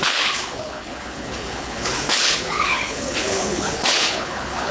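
Ritual whip cracked three times, about every two seconds. Each stroke is a single sharp crack with a short ringing tail.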